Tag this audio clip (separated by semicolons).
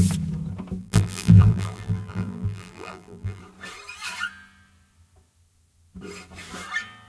acoustic; cello; foley; grab; grabbing; guitar; handling; hollow; instrument; knock; knocking; manipulation; moving; piccolo; rub; rubbing; strings; violin; wood